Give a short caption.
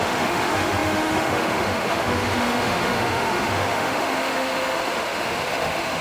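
Motorcycle engine running at a steady cruising speed, with loud, steady wind and road noise over the bike-mounted camera's microphone.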